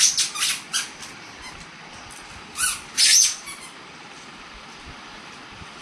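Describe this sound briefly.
A toddler's high-pitched shrieks and squeals in short bursts.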